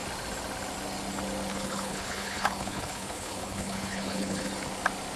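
A quiet, low, steady hum, with two faint clicks about two and a half and five seconds in.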